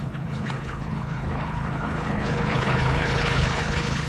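A motor running steadily with a low hum, and a rushing noise that swells to its loudest about three seconds in and then fades.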